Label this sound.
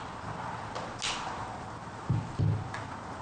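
room tone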